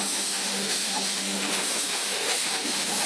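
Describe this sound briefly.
TOU rotary pre-made pouch packing machine running: a loud, steady hiss over a constant hum, with frequent irregular clicks and knocks from its pouch grippers and turntable.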